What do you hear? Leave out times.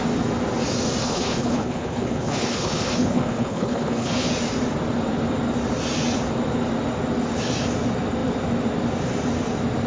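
A JR Kyushu 787 series express car standing at a station with its door open, its onboard equipment giving off a steady hum.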